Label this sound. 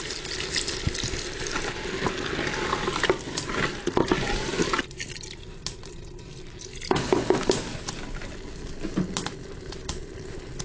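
pouring water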